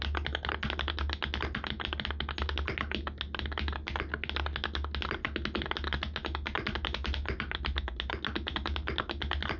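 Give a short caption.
Continuous fast typing on a mechanical keyboard fitted with SW X Gateron Deepping 4.0mm switches: a rapid patter of keystroke clacks, broken by a few brief pauses.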